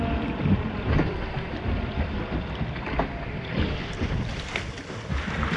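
Water lapping and slapping against an unlimited hydroplane sitting nearly still on the river, with wind buffeting the onboard camera's microphone and a few short knocks.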